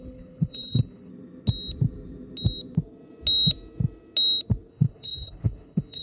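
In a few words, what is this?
patient monitor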